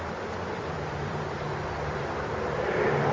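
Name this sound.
bird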